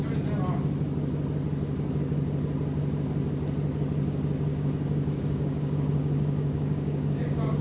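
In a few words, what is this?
car engine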